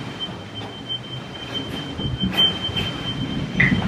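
Smoke alarm beeping faintly in the background: a thin, high, single-pitched tone that pulses louder and softer, over near-silent room tone.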